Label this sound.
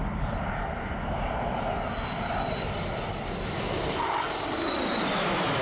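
fighter jet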